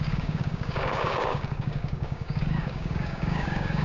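Hero Splendor Plus BS6's small single-cylinder engine running as the motorcycle rides away over gravel, its low firing pulses steady throughout. A brief rush of noise comes about a second in.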